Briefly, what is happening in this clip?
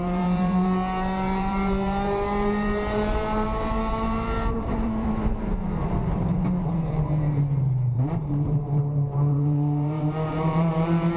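Mazda Miata race car's four-cylinder engine heard from inside its stripped cockpit, running hard through the gears.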